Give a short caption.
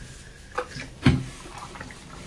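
Several sharp knocks and clatters on an ironing board.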